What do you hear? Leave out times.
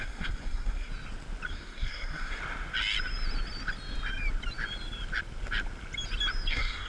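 A flock of gulls calling: many short, overlapping squawks and cries from several birds.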